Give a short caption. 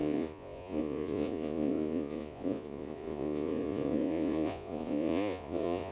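Dirt bike engine being ridden hard.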